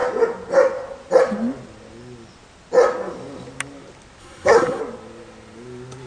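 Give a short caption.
Big mastiff-type dogs, a Boerboel and a Tosa Inu, barking in rough play.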